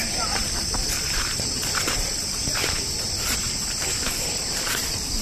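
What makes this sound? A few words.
rooster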